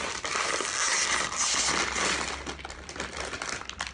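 Plastic Kit Kat wrapper crinkling and rustling as it is handled, loudest about a second in and again around two seconds in.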